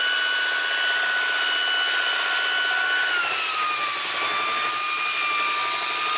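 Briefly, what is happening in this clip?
Power tools working the face of a black locust log slice flat.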